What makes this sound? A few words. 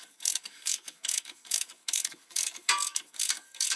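ratchet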